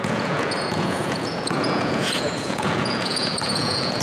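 Basketball game on a hardwood court: the ball is dribbled and players run, their footfalls knocking on the floor, while sneakers give short high squeaks, the loudest near the end.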